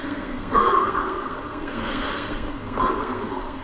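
A man breathing heavily from exertion while pedalling an exercise bike, with a few loud, noisy breaths through the nose and mouth.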